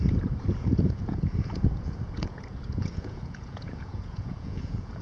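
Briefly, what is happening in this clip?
Wind buffeting the microphone.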